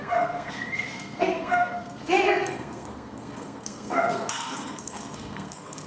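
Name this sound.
dog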